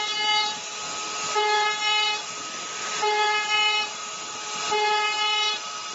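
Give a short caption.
CNC router spindle carving wood.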